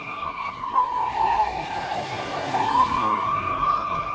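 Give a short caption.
A telephone rings briefly.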